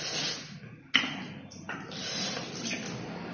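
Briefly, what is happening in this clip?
Wet eating sounds as juicy Hei-Yai fruit mixed with salt and chilli is handled and chewed: uneven smacking and squelching bursts.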